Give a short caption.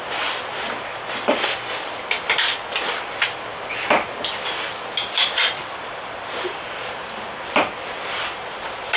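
Hand tools clinking against a motorcycle engine's metal crankcase cover, about eight sharp, irregular metal clinks over faint background hiss, as the engine is readied to be turned over by hand.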